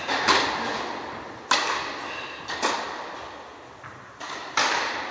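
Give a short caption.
Tennis balls being struck and bouncing.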